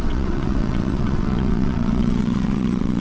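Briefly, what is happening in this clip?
A car driving through city streets.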